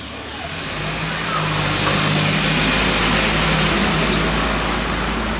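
A motor vehicle passing by, its engine noise swelling to a peak about two seconds in and then slowly fading, after a short knock near the start.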